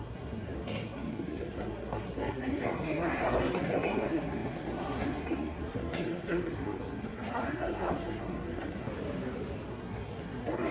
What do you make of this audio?
Soundscapes > Indoors
iPhone 6 stereo recording of Dutch walla in a busy bookshop. Cash register can be heard.